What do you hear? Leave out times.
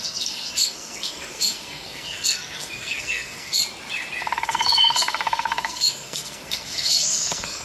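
Several songbirds singing and chirping in short phrases, over footsteps on dry leaves along the trail.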